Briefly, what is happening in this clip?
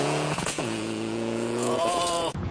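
Rally car engine revving hard on a gravel road, its pitch climbing through each gear and dropping at each shift or lift, over and over.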